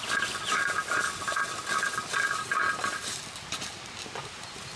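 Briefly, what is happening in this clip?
Zucchini sizzling in a steel frying pan over a wood fire. A metal utensil stirs and scrapes against the pan in two spells of quick, even strokes.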